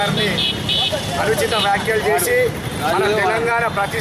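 A man speaking Telugu in a loud, continuous address, with a steady hum of street traffic underneath.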